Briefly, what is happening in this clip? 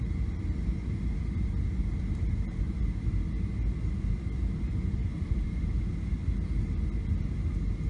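Steady cabin rumble of a Boeing 737-700 in flight, from its CFM56-7B engines and the air rushing past.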